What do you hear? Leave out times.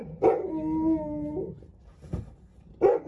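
Alaskan malamutes barking territorially at a stranger at the gate.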